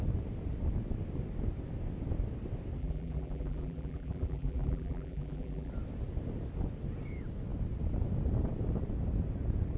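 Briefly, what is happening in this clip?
Ocean surf and wind recorded through the Hooke Verse binaural headset microphones, worn without wind protection: a heavy, gusting rumble of wind buffeting the mics over the wash of the waves.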